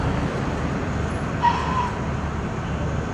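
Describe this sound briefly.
Heavy vehicle engine, most likely a fire engine's diesel, idling under a steady street-traffic hum.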